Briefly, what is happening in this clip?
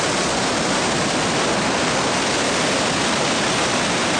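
Steady, even rush of the Krka waterfalls, water pouring over the cascades.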